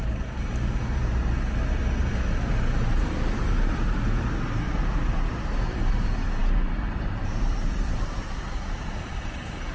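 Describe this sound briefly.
City street ambience: road traffic passing, with engine noise over a steady low rumble and a few louder swells as vehicles go by.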